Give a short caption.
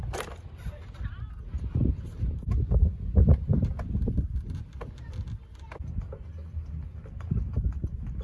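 Plastic interior door panel of a 1995–98 Chevy pickup being hung back on the door and pressed into place: a series of irregular clicks, knocks and rubbing of plastic against the door.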